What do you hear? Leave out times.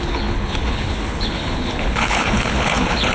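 Gloved hands scooping potting soil out of a plastic bag and dropping it into a planter.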